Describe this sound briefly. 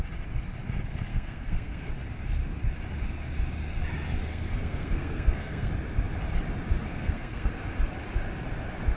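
Wind buffeting the microphone of a body-worn camera, with road noise, as a cyclocross bicycle is ridden along a city street.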